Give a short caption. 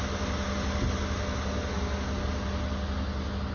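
A steady low mechanical rumble with a constant hum, unchanging throughout.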